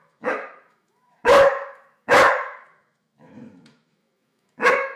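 English springer spaniel barking at an open fire: four short, sharp barks, with a softer, lower sound between the third and fourth.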